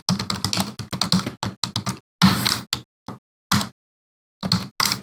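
Typing on a computer keyboard: a run of quick, uneven key clicks, with a pause of about a second a little after the middle.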